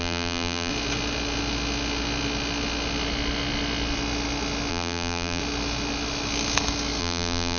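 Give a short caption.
Steady electrical hum with hiss and a low rumble, with a few faint clicks.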